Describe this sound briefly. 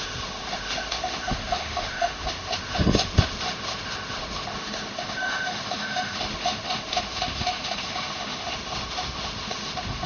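Distant heavy earthmoving machines running.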